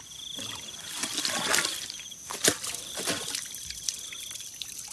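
Water trickling and dribbling as a blue plastic-pipe eel trap is lifted out of the marsh water, with one sharp click about two and a half seconds in. Crickets chirp in a steady pulsed trill.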